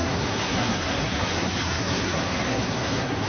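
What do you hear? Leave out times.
A double-stack intermodal freight train's well cars rolling past close by, with a steady, loud rumble and clatter of steel wheels on rail that does not let up.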